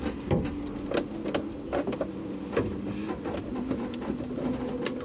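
A steady mechanical hum from a stationary rally car, with scattered sharp clicks and knocks.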